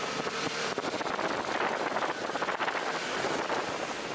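Vespa scooter engine running with a rapid pulsing, with wind noise on the microphone.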